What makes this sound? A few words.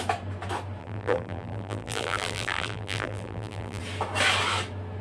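cake scraper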